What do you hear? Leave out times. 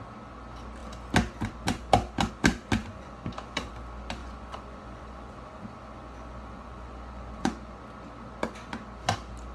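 Cutlery knocking and clinking against a glass bowl while mashing and chopping avocado.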